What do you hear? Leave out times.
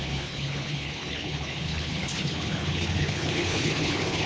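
Egg omelette and oil sizzling on a flat iron griddle, with a few sharp clinks of a metal spatula. A low rumble of street traffic runs underneath.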